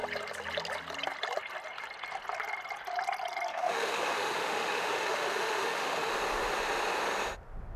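Water poured from a bottle into a camping stove's cooking cup, the pitch rising as the cup fills, followed by a steady hiss of about four seconds that cuts off suddenly. Low wind rumble on the microphone follows near the end.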